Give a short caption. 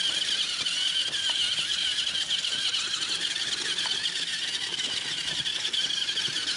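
A toy RC rock-climber truck's small electric drive motor and gearbox whining at a high pitch as it drives.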